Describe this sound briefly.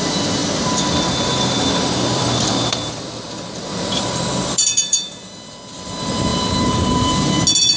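Electric streetcar passing close by on its rails, wheels and motors running with a steady high whine over a low rumble.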